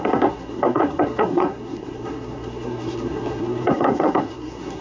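A whisk knocking and scraping against a glass baking dish as it stirs coconut milk, in three short runs of quick taps: at the start, about a second in, and about four seconds in.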